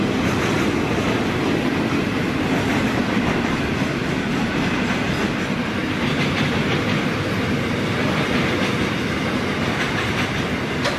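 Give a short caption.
Steel-carrying freight wagons rolling steadily past, a continuous rolling rumble with the clatter of wheels over rail joints.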